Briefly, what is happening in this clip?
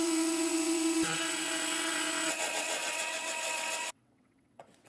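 Handheld rotary tool with a cutoff wheel running at high speed, grinding a notch into the corner of a circuit-board panel.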